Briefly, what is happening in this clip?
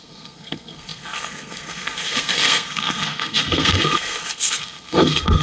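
Thin plastic film wrap crinkling and tearing as a food tray is unwrapped and handled, with several sharp knocks in between.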